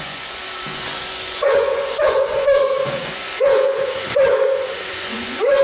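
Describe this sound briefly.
German shorthaired pointer giving short, high-pitched barks at an iRobot Roomba, about ten in quick succession.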